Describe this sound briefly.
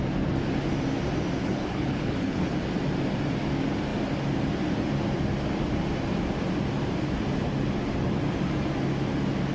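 Heavy offshore machinery running steadily: a loud, even low drone with several steady hum tones that does not change.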